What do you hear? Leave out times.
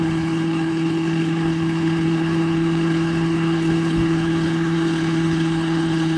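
Radio-controlled scale Bell 212 helicopter's engine and rotor spinning up on the ground for lift-off. A steady drone whose pitch rises slowly.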